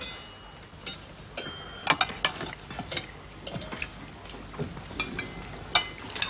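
Spoons clinking and tapping faintly against china soup plates as several diners eat, in scattered, irregular light clinks, some with a brief ring.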